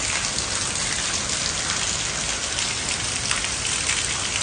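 Steady rain falling, with many small drops ticking close by.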